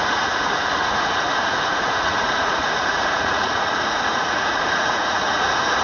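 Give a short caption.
JetCat model jet turbine on a Boomerang Elan RC jet running steadily at low ground power, heard close up from a camera on the airframe: a constant high turbine whine over a rushing noise.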